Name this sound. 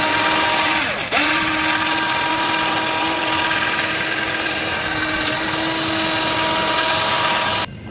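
drill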